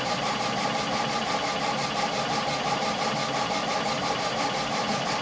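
Epilog Fusion CO2 laser engraver running while raster-engraving a film-masked glass bowl: a steady machine hum with a fast, even pulsing as the laser head sweeps back and forth.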